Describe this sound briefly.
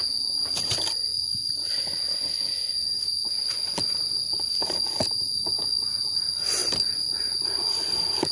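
Insects calling in a steady, unbroken high buzz, with scattered clicks, knocks and footsteps from the camera being carried and set down.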